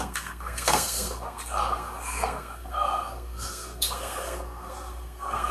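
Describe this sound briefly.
Close, faint breathing and snuffling.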